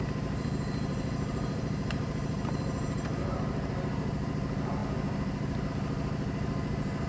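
2004 GMC Envoy engine idling steadily, with a faint click or two about two seconds in.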